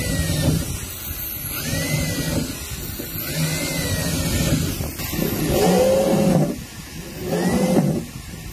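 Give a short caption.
Drill press boring the tuning-peg holes in a wooden guitar headstock.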